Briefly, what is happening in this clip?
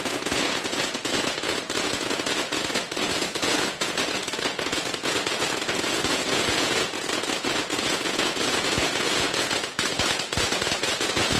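Ground fountain firework spraying sparks: a loud, dense crackle of many small pops over a steady hiss.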